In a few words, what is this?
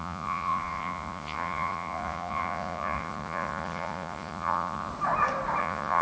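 hound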